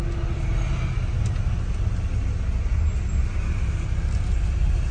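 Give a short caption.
Land Rover Discovery 2 running at low speed, heard from inside the cabin as a steady low rumble.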